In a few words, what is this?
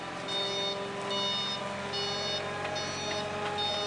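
skid steer loader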